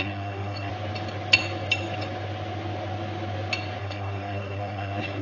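A metal slotted spoon clinking sharply against a ceramic plate and pot as fried fish pieces are slid into the pot, about six separate clinks over a steady low hum.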